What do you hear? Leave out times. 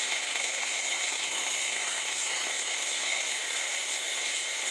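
Makita DJV180 18 V brushed cordless jigsaw running with no load, the blade stroking in the air, its pitch creeping up a little on the variable speed trigger.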